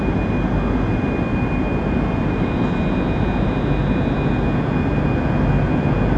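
Class 802 bi-mode train drawing slowly into a platform, a steady rumble and hum with a thin steady whine above it.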